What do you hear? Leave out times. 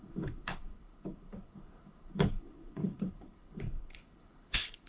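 Irregular light metal clicks and clacks of locking pliers squeezing the retaining clip onto the drive shaft of a Tecumseh 37000 snowblower starter.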